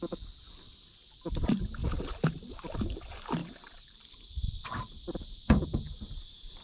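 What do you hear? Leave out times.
Steady high drone of insects from the surrounding marsh, with scattered close knocks, rustles and clicks as a gafftopsail catfish is handled and its line worked free by hand.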